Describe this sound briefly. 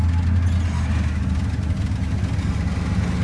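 A car running with a steady low rumble, heard from inside the cabin.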